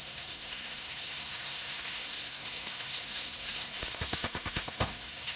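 Large beef steak searing in a hot pan, a steady sizzle. Just after the middle comes a quick run of low knocks, about eight in a second.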